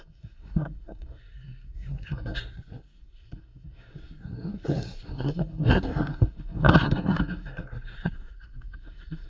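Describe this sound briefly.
Irregular rustling, scraping and splashing as hands work through wet seaweed and stones in shallow tidal water, in short bursts, over a steady low rumble of wind or handling on the camera.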